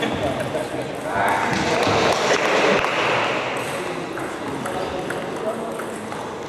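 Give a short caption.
Table tennis rallies: the celluloid ball clicking off paddles and the table top in irregular runs of hits, with background voices in the gym hall.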